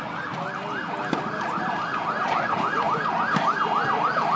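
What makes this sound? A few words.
siren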